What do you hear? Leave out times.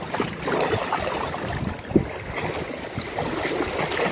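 Seawater lapping and splashing against the rocks of a seawall, swelling and fading irregularly, with wind buffeting the microphone.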